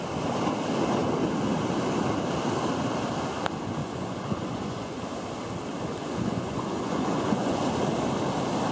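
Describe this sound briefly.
Shorebreak waves breaking close by and their foam washing up a sandy beach.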